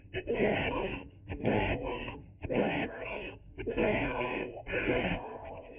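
Film fight-scene sound: a quick series of sudden bursts, roughly one a second, each sliding down in pitch, from hit and swish effects mixed with fighters' yells.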